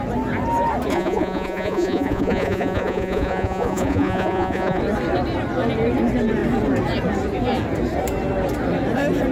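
Overlapping, indistinct chatter of many people talking at once, steady throughout, with no single clear voice.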